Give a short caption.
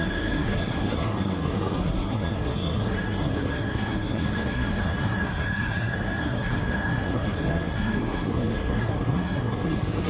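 Military helicopter heard from inside its cabin in a hover: steady heavy rotor and engine noise with a high turbine whine.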